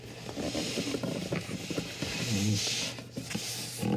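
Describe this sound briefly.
Colored pencil scratching on paper over a clipboard as a patch is shaded in with quick back-and-forth strokes.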